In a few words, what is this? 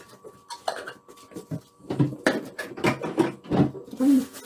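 kitchenware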